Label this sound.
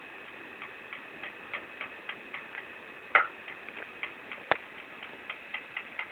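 clicks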